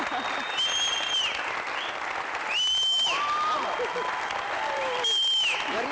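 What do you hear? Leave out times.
A studio audience clapping and cheering.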